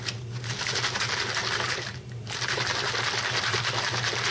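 Mighty Mixer plastic shaker bottle shaken hard by hand, the pancake batter inside sloshing and knocking in a fast, even rhythm, with a brief pause about two seconds in.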